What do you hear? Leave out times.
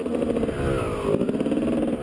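Honda two-stroke motocross bike engine revving up and falling back again and again as the throttle is opened and shut through corners and over jumps.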